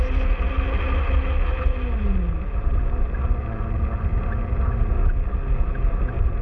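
Self-propelled garden-railway wagon carrying the camera, running along the track: a steady motor and gear whine over a heavy wheel-and-track rumble. The whine drops in pitch about two and a half seconds in.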